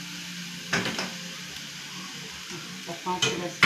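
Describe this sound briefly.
Wooden spoon stirring and scraping in a small aluminium saucepan on a gas stove, with several sharp clinks and knocks of cookware.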